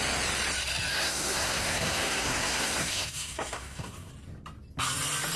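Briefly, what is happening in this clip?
Handheld electric cutter machine sawing slots into 18 mm plywood, a loud steady cutting noise.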